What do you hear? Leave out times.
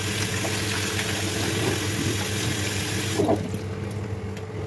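Kitchen tap running into a sink while dishes are rinsed and scrubbed with a sponge; the water is turned off and on again several times, with a few sharp clinks of dishes against the sink. A steady low hum runs underneath.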